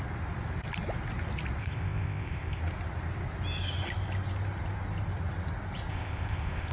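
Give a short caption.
Steady high-pitched chorus of crickets over a low, steady rumble.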